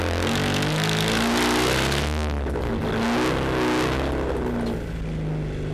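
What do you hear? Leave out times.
Car engine revving and running under way, its exhaust piped out through a corrugated water hose. It is loud throughout, with the revs rising and falling several times.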